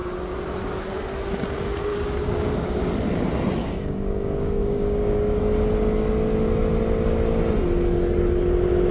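V8 engines at full throttle in a 60 mph roll race, heard from inside one of the cars with road rumble. The engine note climbs slowly in pitch and drops at an upshift about eight seconds in. A high hiss of wind cuts off sharply about four seconds in.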